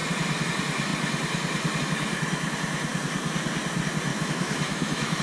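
Small handheld butane torch flame hissing steadily as it heats and shrinks glue-lined heat shrink tubing over a wire. A low, rapid, steady throb runs underneath.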